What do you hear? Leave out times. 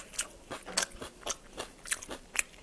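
Close-miked eating: a steady run of sharp, irregular crunches and clicks from chewing crisp pickled chili pieces and whole shrimp.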